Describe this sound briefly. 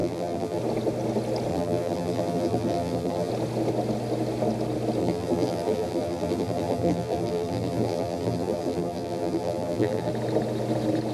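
Aquarium water running and splashing steadily.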